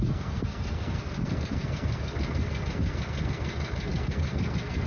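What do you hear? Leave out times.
A small river tour boat's engine running steadily, a continuous low rumble heard from on board.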